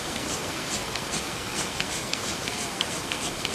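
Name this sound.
coloured pencil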